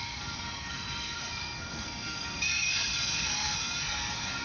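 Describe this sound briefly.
Double-stack intermodal freight cars rolling past at a grade crossing, wheels squealing on the rails in steady high-pitched tones over a low rumble.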